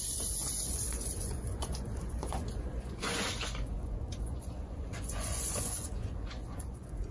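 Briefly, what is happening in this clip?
Rustling of artificial Christmas tree branches and light clicking of a plastic bead garland as it is draped over the tree, in several soft swells with a few small clicks.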